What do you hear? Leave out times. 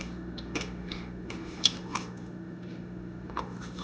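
A person chewing candy with the mouth closed, close to the microphone: irregular crunches and mouth clicks.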